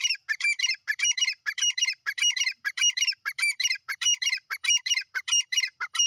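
Grey francolin (teetar) calling: a loud, rapid run of shrill, repeated phrases, about two to three a second.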